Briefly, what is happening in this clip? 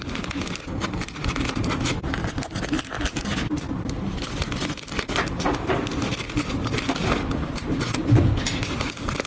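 Close-up crinkling and rustling of plastic bags and paper packaging handled by hand, with many small clicks and taps of items being moved and packed.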